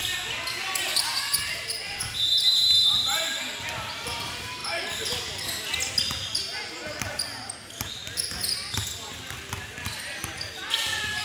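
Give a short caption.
A basketball bouncing on a hardwood gym floor, with the voices of players and onlookers echoing through a large hall. A few short high squeaks come through now and then.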